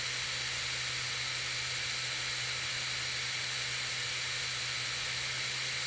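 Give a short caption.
Cirrus SR22's six-cylinder Continental piston engine and propeller running steadily in flight, a constant low drone under a thick rush of wind and airflow noise.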